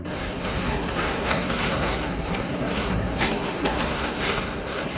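Street noise in a town centre: a steady low engine hum under an even wash of noise, with a few scattered knocks and clatter.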